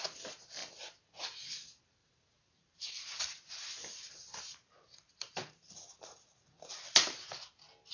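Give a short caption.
Pages of a Creative Haven colouring book being handled and turned by hand.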